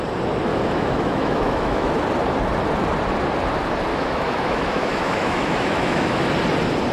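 Steady rushing of wind buffeting the microphone, mixed with the wash of breaking surf.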